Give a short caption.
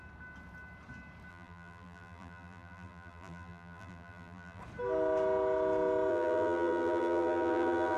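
Railroad crossing warning bell ringing steadily as a diesel locomotive approaches.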